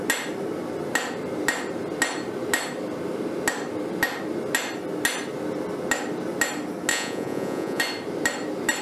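Hand hammer striking red-hot steel on an anvil, about two blows a second, each with a short metallic ring, drawing a taper on the end of an old bolt.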